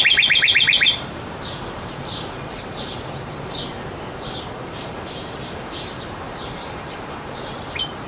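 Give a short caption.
Male northern cardinal singing.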